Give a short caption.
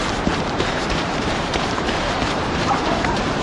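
Wind and surf on an open sandy beach, a steady rushing noise, with the runner's footsteps on the sand.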